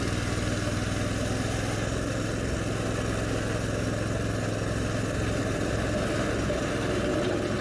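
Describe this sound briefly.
Small gasoline engine of a homemade bandsaw mill running steadily under load while the saw head travels along a log, the band blade cutting a board.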